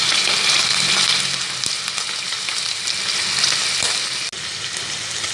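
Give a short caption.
Minced pork sizzling in hot oil in a stainless steel pan while it is stir-fried to firm the meat.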